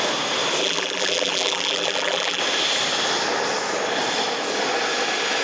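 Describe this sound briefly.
A Kawasaki C-1 military transport's twin Pratt & Whitney JT8D turbofan engines at takeoff power as it climbs away: a loud, steady jet roar with a thin high whine over it.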